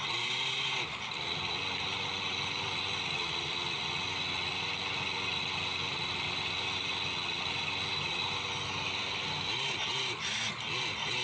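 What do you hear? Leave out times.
Tube-well drilling rig at work, with a hiss.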